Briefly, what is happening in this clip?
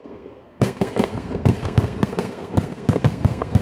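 Daytime fireworks display.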